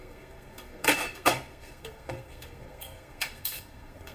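A few light clinks of cookware: two sharp ones close together about a second in, then two quieter ones past the three-second mark.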